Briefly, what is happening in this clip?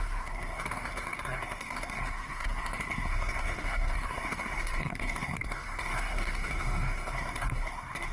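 Off-road motorcycle engine running at low revs, the pitch rising and falling as the bike is ridden over loose rocks.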